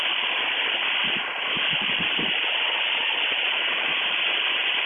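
Steady cabin noise of a Piper Comanche 250 in a cruise descent: its Lycoming six-cylinder engine, propeller and airflow heard as an even hiss through the headset intercom feed.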